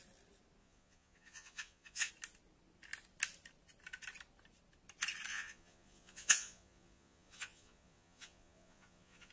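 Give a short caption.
Sharp clicks and clacks of die-cast model car doors being swung open and snapped shut by hand, scattered irregularly.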